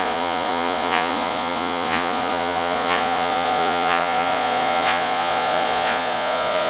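Hobart 4346 meat mixer-grinder, with its 7.5 HP motor, running steadily after being switched on: an even mechanical hum with a steady whine, and a light tick about once a second.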